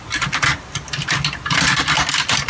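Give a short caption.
Plastic Power Rangers Zord toy parts clicking and rattling as the Black Lion's last piece is fitted onto the Tigerzord's back.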